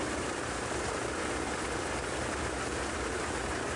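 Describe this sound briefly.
Both radial engines of a PBY Catalina amphibian, Pratt & Whitney R-1830 Twin Wasps, running steadily on a ground engine run, their three-bladed propellers turning. The sound is loud and even, with no change in speed.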